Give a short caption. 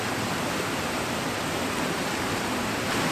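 Steady rush of creek water spilling over a small waterfall.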